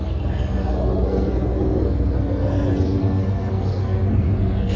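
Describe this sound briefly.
A steady, low motor hum, like an engine running at idle, holding one pitch throughout.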